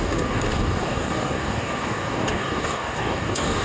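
Steady low rumble of a car's engine and road noise heard from inside the cabin while driving, with a faint click about three and a half seconds in.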